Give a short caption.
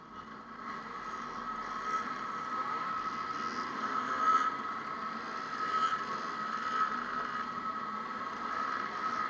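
Two-stroke engines running steadily, with a constant high-pitched whine and some rising and falling engine notes underneath.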